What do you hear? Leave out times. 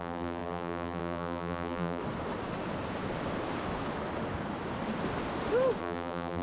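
Rushing river water, a steady noise of current running through a rapid, with some wind on the microphone.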